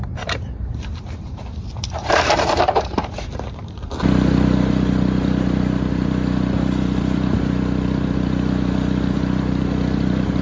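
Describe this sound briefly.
Clicks, taps and scrapes of a screwdriver and plastic parts as the guard over the chute drive motor is screwed back on.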